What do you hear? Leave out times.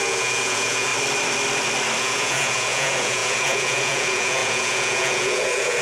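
Personal bullet-style blender motor running steadily at full speed with a constant high whine, blending frozen fruit into a thick smoothie.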